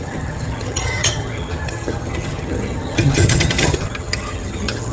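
Irregular clinks and knocks of kitchenware: one sharp clink about a second in, then a short cluster of clatter a little past the middle, over a faint low steady background.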